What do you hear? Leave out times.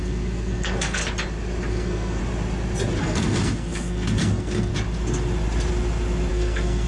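A flatbed tow truck's engine running steadily.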